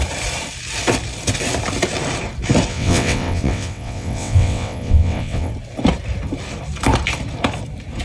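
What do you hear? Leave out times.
Soapy bath sponges being squeezed and wrung by rubber-gloved hands in thick suds: wet squelching and hissing, crackling foam in repeated waves.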